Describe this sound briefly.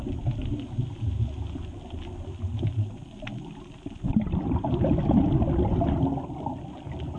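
Underwater noise on a scuba dive.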